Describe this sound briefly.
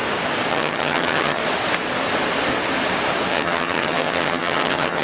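Rushing stream water pouring over rocks: a loud, steady rush.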